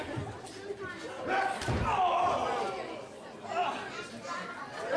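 One heavy thud from the wrestling ring about one and a half seconds in, over a seated crowd's chatter, with voices rising in shouts right after the impact and again near the end.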